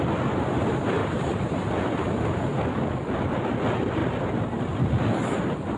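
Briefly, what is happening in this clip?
Wind rushing over the microphone and a motor scooter's engine running while riding down a road.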